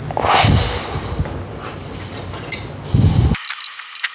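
Handling noises of a heavy electric motor on its metal mount being set down and shifted on a steel table: a dull thump under a second in and another around three seconds in, then a run of light clicks and taps near the end.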